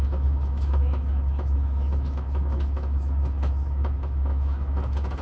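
Passenger train running, heard from inside the carriage: a steady low rumble with irregular light clicks over it.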